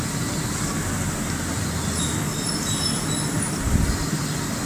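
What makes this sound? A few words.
boiling water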